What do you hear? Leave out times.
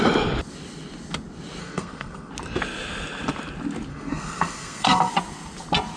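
Long steel tire iron scraping and rubbing against the steel rim of a wheel loader tire while prying at the bead.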